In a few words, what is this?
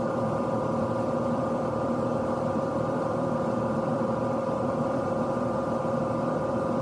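hum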